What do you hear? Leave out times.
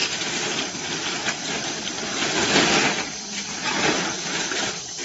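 Insects chirring steadily at a high pitch.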